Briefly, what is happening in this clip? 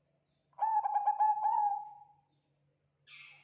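Zebra dove (perkutut) cooing.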